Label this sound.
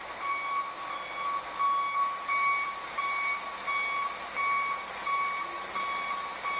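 backup alarm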